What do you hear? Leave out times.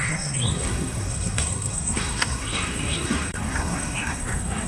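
Outdoor rural ambience with scattered short bird calls and chirps over a steady background.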